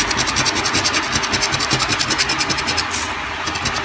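Coin scratching the coating off a paper scratch-off lottery ticket, in rapid back-and-forth strokes that pause briefly a little after three seconds in.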